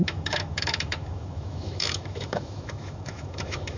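A 10 mm ratchet clicking in quick runs as it backs off the nut on the alternator, with scattered small metal clicks and taps between runs.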